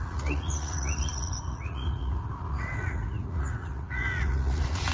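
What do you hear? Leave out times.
Birds calling in short, repeated calls that come in small groups, over a steady low rumble, with a few sharp ticks.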